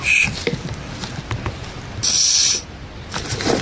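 Air hissing in the vacuum line of a Mercedes-Benz Vito 115 CDI's turbocharger actuator. There is a short puff about a third of a second in, then a longer hiss a little past two seconds as the vacuum is let off. The actuator is being tested for smooth travel and responds well.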